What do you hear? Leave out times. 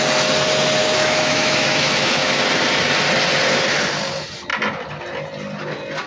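Steady rushing spray of water being jetted onto the finned evaporator coil of a Daikin VRF ducted indoor unit during a coil clean.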